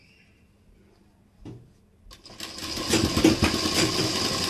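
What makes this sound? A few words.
sewing machine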